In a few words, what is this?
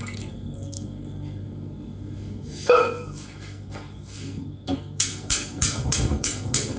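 gas stove igniter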